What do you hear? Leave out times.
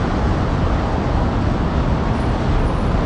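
Steady city traffic noise from buses and cars on a busy street, heavy in low rumble.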